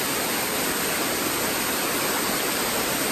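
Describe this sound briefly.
Small waterfall pouring into a stream pool.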